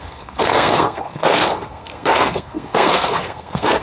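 Footsteps walking over snow-covered ground, four steps about 0.8 seconds apart.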